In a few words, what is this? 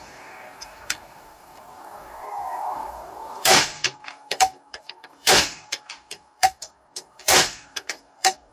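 rifle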